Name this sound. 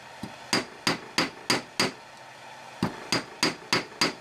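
hammer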